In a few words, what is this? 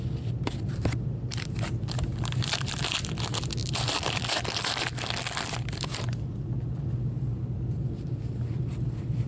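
card pack wrapper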